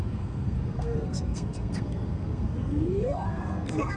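Steady airliner cabin drone, with a short voice squeal that rises in pitch near the end as a baby is lifted into the air.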